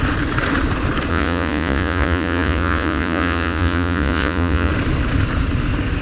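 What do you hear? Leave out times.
Mountain bike descending a trail: steady wind and tyre-rolling noise with a deep rumble, scattered knocks and clicks from the bike, growing louder as speed builds.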